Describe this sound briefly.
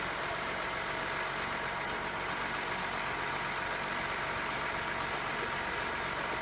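John Deere 7810 tractor's six-cylinder diesel engine idling steadily.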